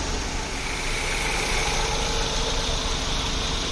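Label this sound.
car engine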